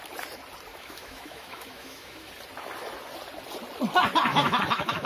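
Stream water running with a low, steady hush as a person swims in it. About four seconds in, a much louder spell of quick, choppy sound takes over.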